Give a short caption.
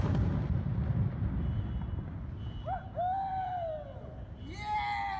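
A one-gallon gasoline explosion.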